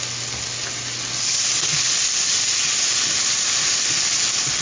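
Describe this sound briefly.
Diced bell peppers and green onions being scraped into a skillet of hot butter and sautéing: a steady sizzle with scattered clicks and a few sharp knocks.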